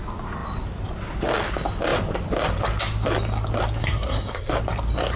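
Close-miked chewing of a mouthful of papaya salad with rice noodles: a run of short, wet clicks and smacks, several a second, starting about one and a half seconds in.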